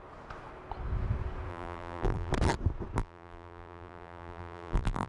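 Low rumbling with a few scattered knocks, then a quick run of clicks near the end.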